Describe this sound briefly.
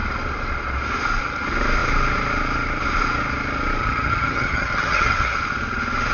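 Suzuki ATV engine heard from on board while riding.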